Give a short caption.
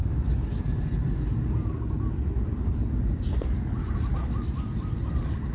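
Outdoor ambience.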